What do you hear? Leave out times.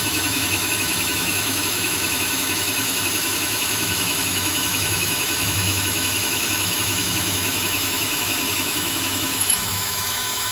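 CNC lathe spindle running while a carbide boring bar bores a hole in D2 tool steel.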